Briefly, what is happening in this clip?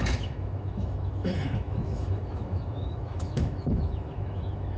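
Two sharp clunks from the convertible top's windshield header latches being released.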